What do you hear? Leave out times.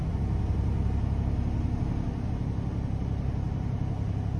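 Semi truck's diesel engine and road noise heard from inside the cab while driving on the highway: a steady low rumble whose engine note rises and falls a little, with a few faint clicks.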